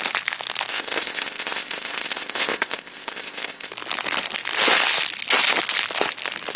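Clear plastic packaging crinkling as a squishy bun toy is squeezed and turned inside it, with two louder rustles about five seconds in.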